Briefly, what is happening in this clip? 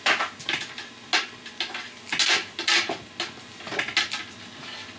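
Irregular clicks, taps and light knocks of a laptop power cord and its plug being handled and plugged in.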